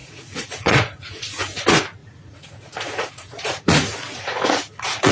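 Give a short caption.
Plastic-bagged clothing packets dropped one after another onto a pile.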